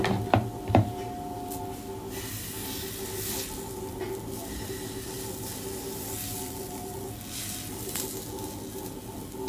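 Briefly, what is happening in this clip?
Patishapta batter sizzling in a nonstick frying pan over a faint steady hum.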